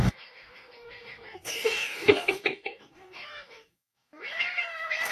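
Cats meowing. After a short burst of noise that cuts off at the very start, there is one long drawn-out meow, then a run of short calls and clicks. After a brief silence, a second cat gives rising-and-falling meows.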